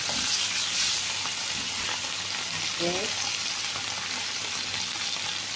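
Chicken and vegetables simmering in sauce in a pan, with a steady sizzling hiss and fine crackling bubbles.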